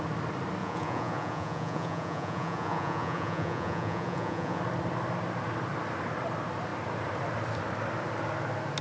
O'Briensbridge, Co. Clare, Ireland - WLD 2015: in the car park, about to start the soundwalk
waiting in a small outdoor car park. On one side, the river Shannon, on the other side houses and a private tennis court. Tractors passing over the nearby bridge in O'Brien's Bridge.
18 July 2015